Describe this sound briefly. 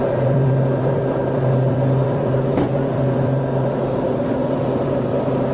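Turboprop engine and propeller drone heard from inside the cabin.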